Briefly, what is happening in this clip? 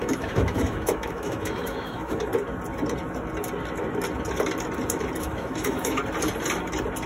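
Sugar gliders scrambling about a wire cage: faint, continual patter and scratching of small claws, with light clicks and taps against the bars and fittings.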